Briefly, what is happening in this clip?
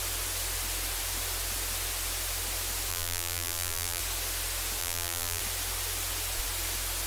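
Loud, even static-like hiss over a deep steady hum, with no change in it.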